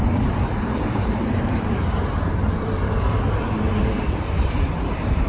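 Steady low rumble of city street traffic, with a faint engine hum from a passing vehicle in the middle.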